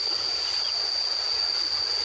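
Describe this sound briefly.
Field insects making one steady, high-pitched drone that holds unbroken over a constant rushing hiss.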